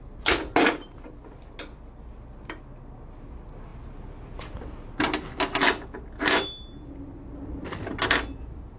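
Irregular metal clinks and knocks of a wrench against bolts and nuts on a motorcycle transmission mounting plate as they are snugged down. The clinks are scattered, busiest from about four and a half to six and a half seconds in and again near the end, and one leaves a brief metallic ring.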